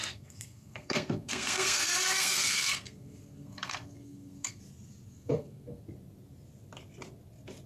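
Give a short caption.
DeWalt cordless driver backing out the screws that hold down a casement window crank operator.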